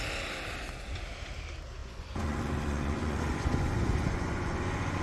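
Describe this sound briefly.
Pickup truck engines revving as a GMC Sierra AT4 and a Ford F-150 on a tow strap work through deep snow, tyres spinning and throwing snow.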